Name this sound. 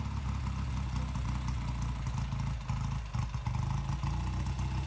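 motorcycle engine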